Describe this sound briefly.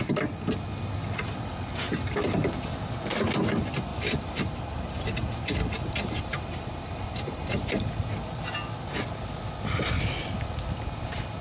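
Irregular knocks, clunks and scrapes of a new metal lower control arm being worked by hand into its mounts under a car.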